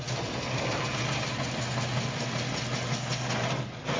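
A handheld power tool's motor running steadily while cutting a round vent hole through a plastic aircraft door window. It breaks off briefly about four seconds in, then starts again.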